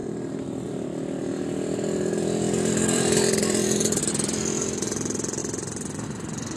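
Small motorcycle engine running as it passes close by on the road, swelling to its loudest about halfway and then fading away.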